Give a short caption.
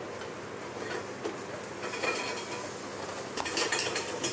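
Gnocchi and shiitake mushrooms frying in a pan over a gas flame.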